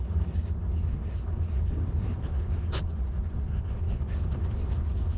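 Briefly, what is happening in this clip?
Steady low wind rumble buffeting the microphone, mixed with tyre noise on a tarmac lane, from a moving bike.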